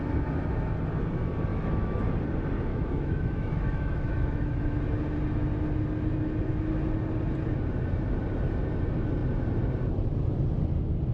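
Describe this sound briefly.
Nissan GT-R R35's twin-turbo V6 with a Nismo titanium exhaust, heard from inside the cabin on track.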